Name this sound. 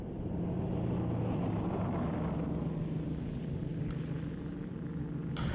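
quadcopter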